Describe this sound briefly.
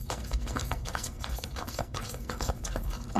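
Tarot cards being handled and laid on a cloth-covered table: an irregular run of light taps and clicks.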